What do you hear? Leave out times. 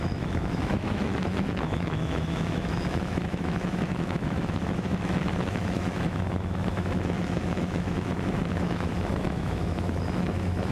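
DJI Phantom 2 quadcopter's motors and propellers running in steady flight, a loud, even hum with wind buffeting the microphone of the GoPro Hero 3+ slung beneath it.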